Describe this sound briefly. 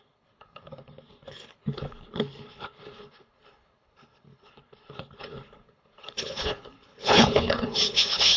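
Handling noise from a rifle and its scope: irregular scraping and rubbing sounds.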